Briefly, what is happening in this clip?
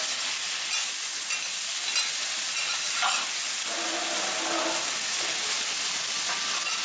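Spinach frying on a hot steel teppan griddle with a steady sizzling hiss, while two metal okonomiyaki spatulas turn it over, scraping and clicking against the plate.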